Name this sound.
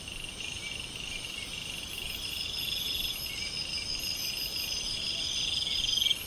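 cricket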